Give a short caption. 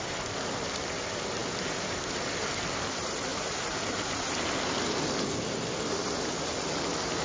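Outboard-powered aluminium boat under way: a steady rush of engine, water and wind noise.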